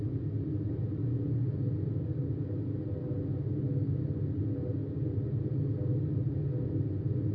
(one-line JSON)
{"title": "Near the hydro-electric dam", "date": "2017-08-25 20:00:00", "description": "Vibrations from nearby the 의암 dam. Due to prolonged heavy rainfall the dam has been opened to allow a large volume of water to flow down the northern Hangang river system.", "latitude": "37.84", "longitude": "127.68", "altitude": "86", "timezone": "Asia/Seoul"}